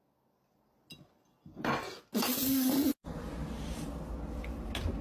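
A drinking glass clinks with a brief ring, then clatters loudly twice as a cat with its head stuck inside it jostles it on a wooden table. After an abrupt cut comes a steady low background noise with a few sharp ticks.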